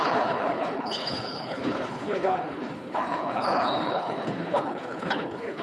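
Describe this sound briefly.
Racquetball play in an enclosed court: sharp echoing smacks of racquet on ball and ball on walls, with sneakers squeaking on the hardwood floor.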